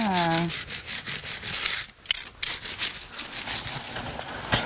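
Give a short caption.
A serrated snow saw rasping back and forth through a block of packed snow, cutting a brick for an igloo.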